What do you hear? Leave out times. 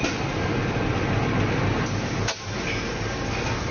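Diesel locomotive engine idling with a steady low drone.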